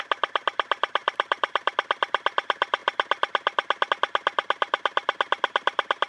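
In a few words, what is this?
pneumatic impactor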